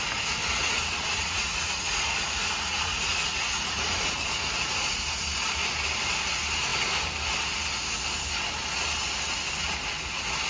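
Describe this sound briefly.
Large steel cauldron of water at a full rolling boil: a steady, unbroken hissing with a low rumble underneath.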